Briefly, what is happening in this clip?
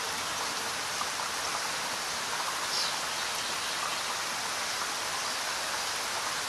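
Steady rain falling, a dense even hiss.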